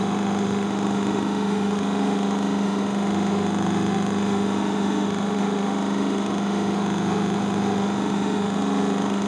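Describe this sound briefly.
Film projector running with a steady mechanical hum and hiss, unchanging throughout.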